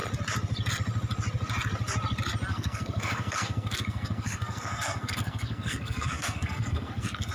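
A vehicle engine running steadily, with scattered clicks and rattles over it.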